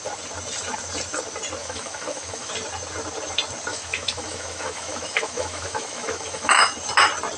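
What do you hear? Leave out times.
Fish and vegetable broth simmering in a wok with a faint crackle of small bubbles.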